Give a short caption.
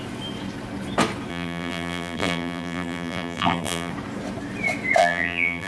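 Small birds chirping in short, curling phrases, in two spells, heard as recorded birdsong in the bar. A few sharp clinks and knocks of bottles and glassware come between them as a drink is poured.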